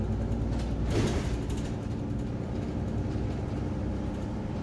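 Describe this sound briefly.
Mercedes-Benz Citaro single-deck bus heard from inside the passenger saloon while under way: a steady low engine and drivetrain drone that rises and falls several times with the bus's speed. Occasional knocks and rattles from the interior fittings come through.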